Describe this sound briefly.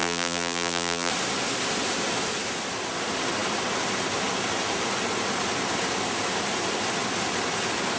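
The Rhine Falls heard up close.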